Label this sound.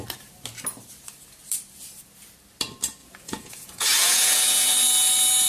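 electric screwdriver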